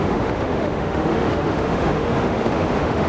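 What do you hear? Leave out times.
Steady, loud wind rushing over the microphone in an open-cockpit track car driven fast on a circuit, with the car's engine and road noise blended underneath.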